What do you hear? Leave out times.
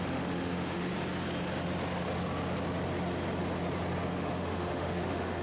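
Cummins KTA19-G2 turbocharged inline-six diesel engine of a 400 kW generator set running steadily, a loud low drone with the rush of cooling-fan air.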